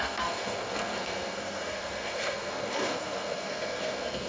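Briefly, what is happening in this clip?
A wooden stick stirring boiling herbs in a ceramic decoction pot over a gas flame, over a steady hiss.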